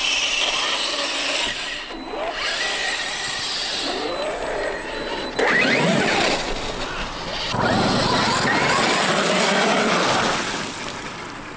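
Traxxas X-Maxx brushless electric RC monster truck driving, its motor whining up and down in pitch as it speeds up and slows, with tyre noise. It gets suddenly louder about five and a half seconds in as it passes close by.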